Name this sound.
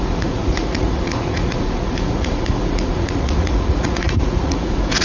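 paper pages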